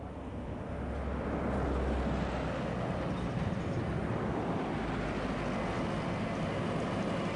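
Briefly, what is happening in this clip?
Intercity buses and trucks passing close at speed: a loud rush of engine and tyre noise that swells and fades.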